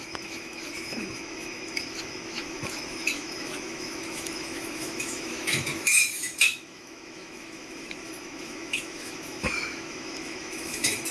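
Small metallic clicks and clinks as a black knob is turned and screwed back into its seat on top of a Sunstar buttonhole machine head, over a steady background hum. There is a brief louder scrape about six seconds in.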